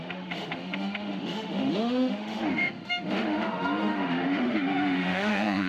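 Several dirt-bike engines revving together at a race start, their pitches rising and falling over one another. They grow louder about two and a half seconds in as the bikes pull away.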